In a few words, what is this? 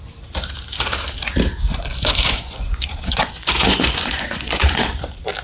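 spoon scraping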